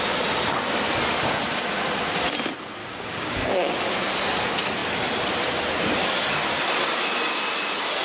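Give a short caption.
Door packaging machine running.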